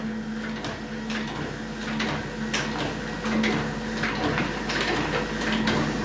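Electric lift motor of a motorised height-adjustable scanner work table running with a faint low hum as the table rises, with scattered light clicks and ticks.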